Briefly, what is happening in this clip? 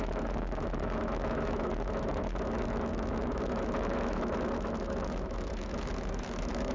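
Falcon 9 first stage's nine Merlin 1D rocket engines under full thrust in ascent: a steady, loud roar, heaviest in the deep low end.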